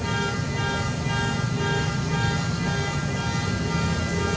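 A vehicle horn sounding in a long string of short, repeated honks at one steady pitch, over the low rumble of passing traffic.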